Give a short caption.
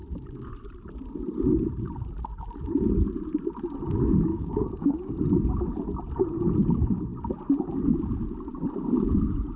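Muffled underwater rumbling and water movement picked up by a GoPro inside its waterproof housing, swelling and fading unevenly, with a faint steady hum above it.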